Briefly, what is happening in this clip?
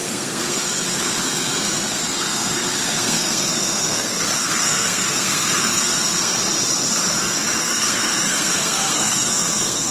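Steady background noise of a busy train-station concourse.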